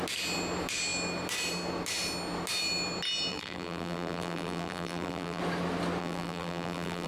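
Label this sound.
forge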